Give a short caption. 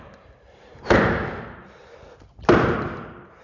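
Axe strikes biting into a log under a wood chopper standing on it.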